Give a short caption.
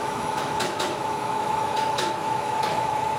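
CNC cross-holder U-drilling and facing machine cutting inside its closed guard, with coolant spraying and scattered sharp ticks.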